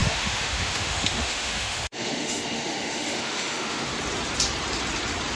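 Steady heavy rain pouring down, with the patter of drops hitting surfaces. The sound breaks off sharply about two seconds in and goes on with less low rumble.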